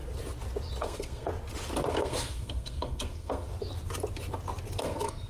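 Scattered light clicks and small scrapes of a Torx screwdriver turning a screw out of the radiator fan shroud, with short clusters of clicks about one and a half seconds in and again near the end, over a low steady hum.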